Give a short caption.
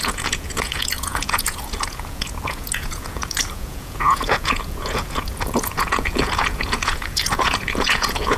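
Close-miked chewing of king crab meat coated in alfredo sauce: dense, irregular wet smacks and clicks of the mouth as the meat is chewed.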